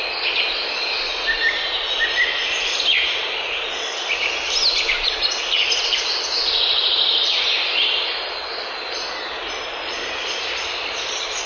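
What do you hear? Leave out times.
Egg-filled bread slices frying in oil in a pan.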